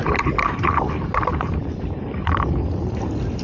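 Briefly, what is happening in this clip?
Wind on the microphone and water lapping against a small fishing boat's hull, a steady low rumble.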